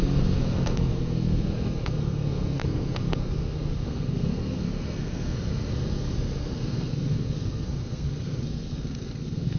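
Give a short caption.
Honda ADV150 scooter's 150 cc single-cylinder engine running under way through traffic, with wind rushing past.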